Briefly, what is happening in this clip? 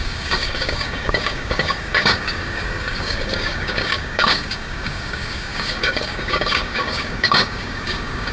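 Metal ladle striking and scraping a steel wok while stir-frying fried rice.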